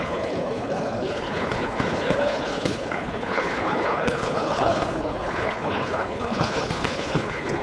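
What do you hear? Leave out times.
Many voices calling out and talking, echoing in a large sports hall, with scattered sharp thuds and slaps of kicks and punches landing in a Muay Thai bout.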